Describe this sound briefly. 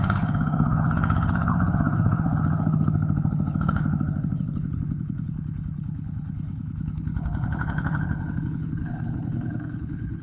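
Engine of a small homemade Thai farm tractor running steadily as it pulls a plough through the soil.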